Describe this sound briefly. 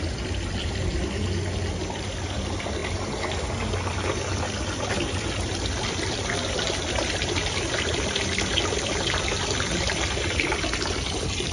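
Water from a public fountain's spout pouring and splashing steadily into a stone basin.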